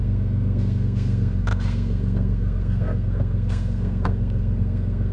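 A steady low hum of a running motor or machine, with a few sharp clicks and light knocks scattered through it.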